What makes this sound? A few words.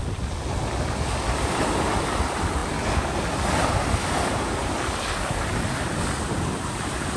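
ocean waves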